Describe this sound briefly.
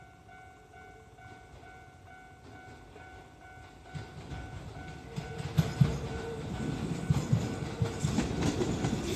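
A Kintetsu express train (1233 and 8400 series electric multiple units) passing close over a level crossing.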